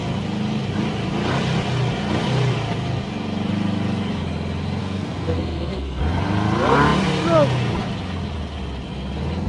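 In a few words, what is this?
car engine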